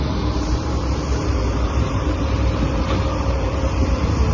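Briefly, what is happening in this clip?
A steady low mechanical rumble of a running engine or motor, even throughout with no breaks.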